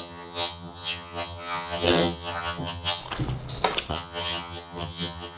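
Close-up eating sounds at a meal: chewing and mouth noises with small clicks of a spoon on a plate, and one louder sudden noise about one and a half seconds in.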